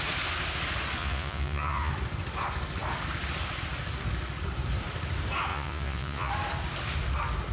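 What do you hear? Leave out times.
Sea waves washing onto a sandy beach.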